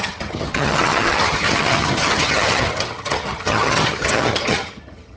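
Thin plastic bag crackling and rustling as a puppy carries and drags it across the floor. The crackling starts about half a second in and dies away about a second before the end.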